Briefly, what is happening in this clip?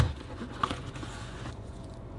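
Plastic food wrapping being handled.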